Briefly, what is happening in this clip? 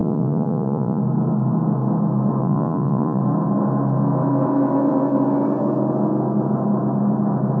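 Gong played in reverse: a steady, dense wash of many overlapping ringing tones, sustained without a break.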